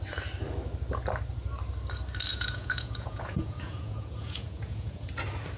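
Tableware clinks and knocks: a drinking glass and a spoon against a glass soup bowl as a drink is sipped and the spoon is picked up. There are scattered light clicks, with one sharper knock a little past halfway.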